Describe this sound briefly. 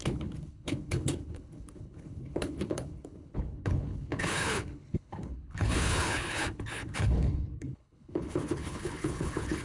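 Irregular clicks, taps and knocks of hands fitting a metal strain-relief clamp and a four-wire dryer power cord at the back of a dryer.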